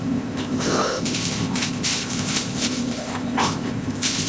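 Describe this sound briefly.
Aluminium foil being pulled off the roll, torn and crinkled as it is folded around a brisket, with sharp crackles and rustles over a steady low hum.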